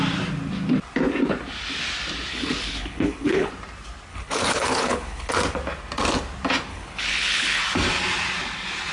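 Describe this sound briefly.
Handling sounds from a white plastic storage case packed with watercolour paint tubes, as a hand rummages through it: a string of light clicks and clatters of tubes knocking together, between longer rustles.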